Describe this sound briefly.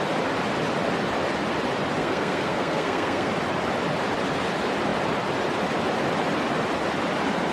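River water rushing over rapids: a loud, steady whitewater rush that does not change.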